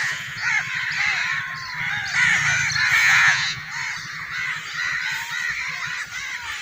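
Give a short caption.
A large flock of crows cawing together as they gather at their roost, a dense chorus of many overlapping calls that swells and thins.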